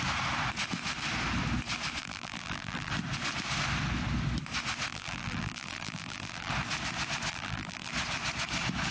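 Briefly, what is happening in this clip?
Repeated bursts of rapid machine-gun fire with blank rounds from the heavy machine gun on an M4 Sherman tank's turret, with short gaps between bursts. Under the shots runs the low rumble of the moving tank's engine and tracks.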